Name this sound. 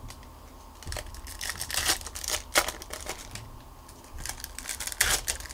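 card pack wrapper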